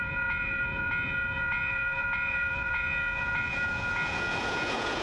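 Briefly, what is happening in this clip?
Level crossing warning bells ringing with a steady repeating chime over a low rumble as a freight train approaches.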